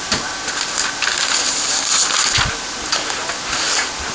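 Paper being handled: scattered light clicks and a short burst of rustling a little past halfway, over a steady hiss.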